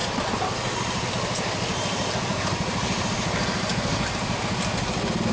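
A motor running steadily with a low, fast throb, growing a little louder near the end.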